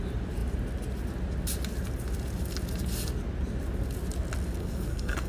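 Dried laver (gim) sheet rustling a few times, briefly, as hands wrap and roll it around a sausage and cheese, over a steady low rumble.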